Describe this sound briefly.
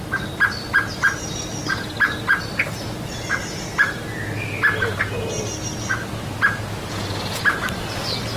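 Garden birds calling.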